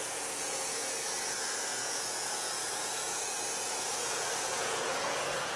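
Steady, loud rushing noise of an air-moving machine, with no pitch or rhythm.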